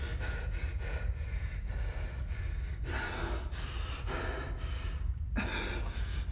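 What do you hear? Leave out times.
A man's heavy, gasping breathing over a low rumbling drone.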